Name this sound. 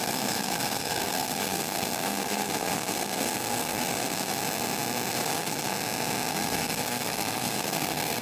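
welding arc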